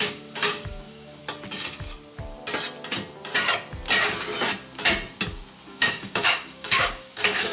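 A flat metal blade scraping and stirring diced mushrooms and onions in a sizzling buttered cast-iron skillet, in quick repeated strokes, two to three a second, that stop about a second before the end.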